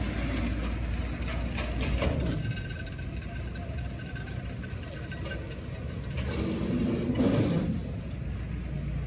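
Heavy diesel truck engine running with a steady low rumble, revving up briefly about seven seconds in as the truck moves off.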